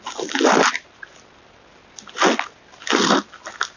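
Snow crunching in three short bouts, the first and loudest about a second in, the others close together near the end.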